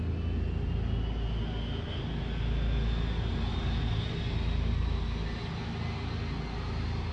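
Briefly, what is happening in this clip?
Thrust SSC's twin Rolls-Royce Spey turbofan jet engines running, with a high whine rising slowly in pitch over a deep rumble as they spool up and the car rolls down the runway.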